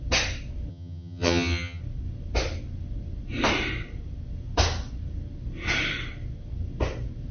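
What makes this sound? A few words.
breathing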